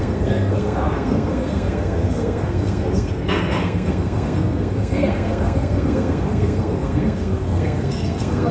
Soundscapes > Indoors
Shop intern walla Dutch cash register book shop bar restaurant kitchenware 2026-01 HZA
iPhone 6 stereo recording of Dutch walla in a busy bookshop. Cash register can be heard. Also coffee cups and bar sounds, as this was recorded near the cafe of the store.
ambience, bar, chatter, Dutch, people, restaurant, talking